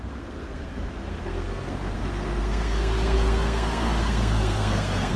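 A car approaching along a narrow street, its engine rumble and tyre noise growing steadily louder.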